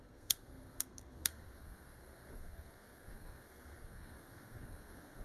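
Butane torch lighter clicked several times before it catches, then its jet flame runs with an uneven rushing for about four seconds while lighting a cigar, ending with a click as it shuts off.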